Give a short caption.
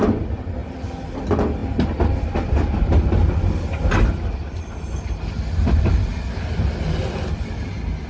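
Keifuku Randen electric railcar running, heard from inside the car: a steady low rumble of motors and wheels on the rails, broken by frequent sharp clicks and knocks as the wheels pass over rail joints and points.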